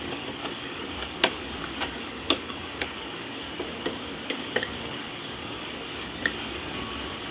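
Irregular small clicks and taps of a screwdriver on the terminal screws and plastic body of a two-gang light switch, about a dozen of them over a faint steady hiss, the sharpest about one and two seconds in.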